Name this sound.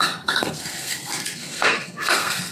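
metal parts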